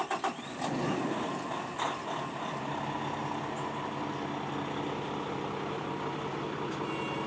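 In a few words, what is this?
truck engine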